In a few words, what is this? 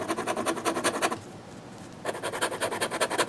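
fountain pen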